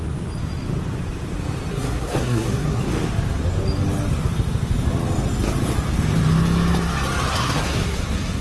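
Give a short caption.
Busy road traffic passing close by.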